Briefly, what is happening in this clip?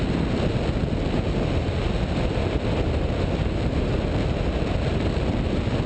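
Steady, loud rush of wind buffeting the microphone of a camera mounted on a hang glider in flight, a low rumbling airflow noise with no engine.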